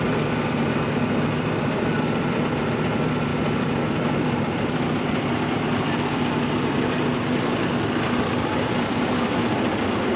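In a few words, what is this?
truck engine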